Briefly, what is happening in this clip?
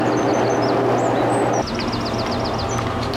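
Outdoor street ambience: a steady low hum and hiss with small birds chirping now and then, including two quick trills of short notes.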